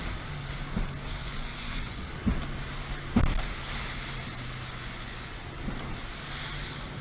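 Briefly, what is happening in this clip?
Mercury SeaPro 250 V8 outboard running steadily, pushing a rigid inflatable boat through rough sea. Wind buffets the microphone and water rushes past. Several sudden loud thumps and splashes come as the hull slams into waves.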